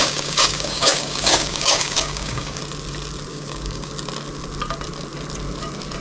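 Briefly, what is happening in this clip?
Juices sizzling in a frying pan.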